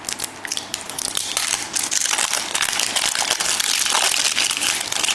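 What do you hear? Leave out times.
Printed foil wrapper on a surprise egg crinkling as it is peeled off and crumpled.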